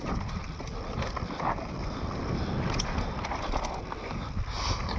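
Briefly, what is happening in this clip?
Mountain bike descending a rough dirt trail at speed: tyres rolling over loose dirt and rocks with a low rumble, the bike rattling and knocking sharply over bumps, and wind buffeting the microphone.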